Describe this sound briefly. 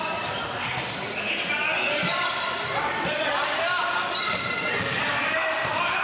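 Indoor handball play in a large sports hall: the ball bouncing on the floor and being caught and passed, sneakers squeaking on the court, and players calling out, all with hall reverberation.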